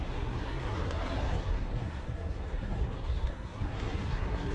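Steady rushing wind on the microphone and road noise while riding a fixed-gear bicycle through city traffic, with a deep low rumble underneath.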